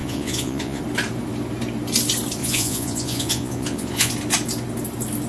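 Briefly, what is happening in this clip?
Kitchen tap running over black beans in a strainer at the sink as they are rinsed.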